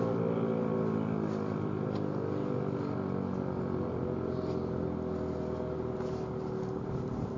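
ASC T-128 electromechanical outdoor warning siren winding down at the end of its full-alert test, its tone sliding slowly lower in pitch as the rotor coasts.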